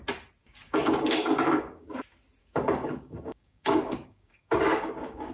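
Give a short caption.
Spice jars and containers being set down and pushed into place on cupboard shelves: a run of irregular knocks and clinks, with a few longer scraping slides.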